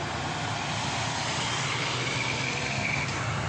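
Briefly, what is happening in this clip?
Heavy lorry tractor units' diesel engines running as they pull away and pass close by.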